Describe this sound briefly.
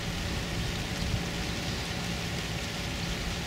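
Light rain hissing steadily.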